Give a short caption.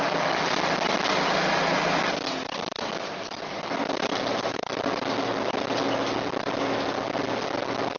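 Karosa B732 city bus's diesel engine heard from inside the passenger cabin, pulling hard uphill.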